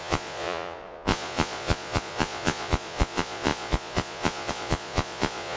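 AR-15 rifle fire: two shots, a pause of about a second, then a rapid, even string of shots at about four a second that stops shortly before the end. Each shot is followed by an echo.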